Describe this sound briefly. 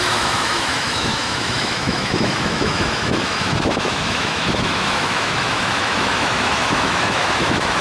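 Traffic on a wet city street: a steady hiss of tyres and vehicle running noise.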